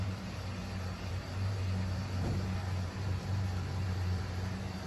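A steady low machine hum with a faint higher overtone, dipping briefly now and then, and a faint click about two seconds in.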